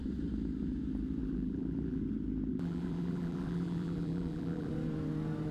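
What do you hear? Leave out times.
Honda CBR600RR inline-four engine heard from onboard while riding, its pitch rising and falling with the throttle through the bends, over steady wind noise.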